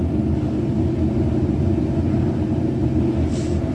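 Steady low room rumble and hum, with a brief faint hiss about three and a half seconds in.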